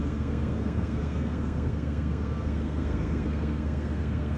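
Steady low rumble and hum of a prayer hall's room tone, with a constant deep hum and no voices while the congregation bows in silence.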